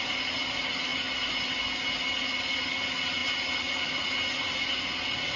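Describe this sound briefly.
Metal lathe running with its chuck spinning, a steady mechanical hum with a constant high whine.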